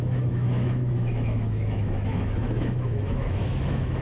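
Higer KLG6770G bus engine running steadily under way, heard from inside the passenger cabin as a loud, low, even drone.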